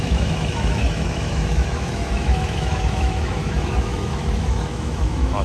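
Busy street ambience: a steady low rumble of road traffic and engines under indistinct crowd voices.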